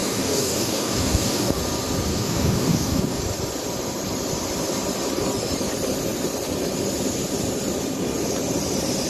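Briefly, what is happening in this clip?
Z 24500 double-deck electric multiple unit moving off.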